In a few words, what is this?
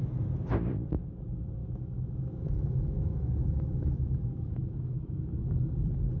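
tram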